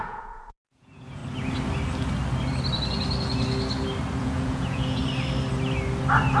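Outdoor pond ambience: a steady low hum with birds chirping now and then, and near the end a bird repeating a short call about four times a second. It starts after a brief drop to silence about half a second in.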